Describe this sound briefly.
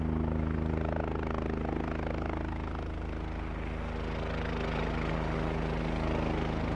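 Bell 427 twin-turbine helicopter running close by, with steady rotor and turbine noise.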